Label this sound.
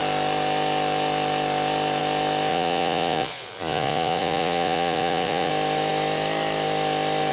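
brush cutter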